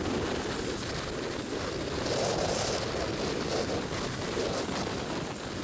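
Strong typhoon wind buffeting the built-in microphone of a compact camera: a steady low rumble with hiss that swells in a gust about two seconds in.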